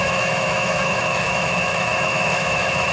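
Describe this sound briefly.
Small benchtop metal lathe running steadily while it turns down a Delrin rod, giving a constant whine with a strong high tone.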